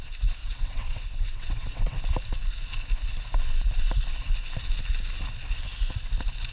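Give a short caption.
Bicycle rolling over a thick carpet of dry fallen leaves: a steady rustle of leaves under the tyres over a constant low rumble, with many small knocks and rattles as the bike goes over bumps.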